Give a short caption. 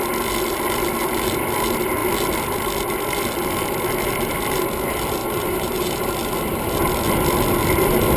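Wind and road rush on a bicycle-mounted GoPro during a fast downhill ride, a steady loud roar of air over the camera with tyre noise underneath.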